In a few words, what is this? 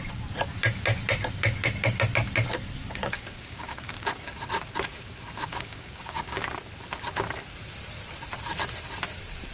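chisel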